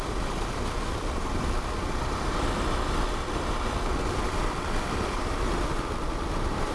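KTM 890 Adventure parallel-twin motorcycle riding on the road: steady wind noise on the microphone with the engine running underneath. Near the end the engine's pitched note comes through more clearly.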